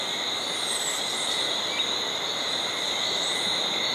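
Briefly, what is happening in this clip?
Steady insect chorus: a continuous high-pitched trilling drone over a background hiss, with scattered faint short chirps above it.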